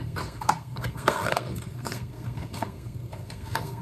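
Pages of a large picture book being handled and turned: quiet paper rustling with scattered small clicks, the longest rustle about one and a half seconds in.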